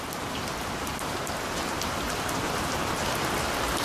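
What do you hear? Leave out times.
Heavy rain falling.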